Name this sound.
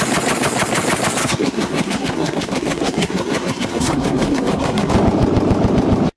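machine gun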